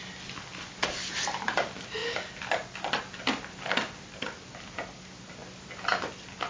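Dalmatian chewing a treat, a run of short irregular clicks and crunches a few times a second, with a pause and then a few more near the end.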